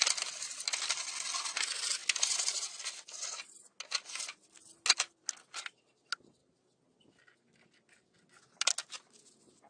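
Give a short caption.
A small brush scrubbing rust off old pliers in a plastic tray.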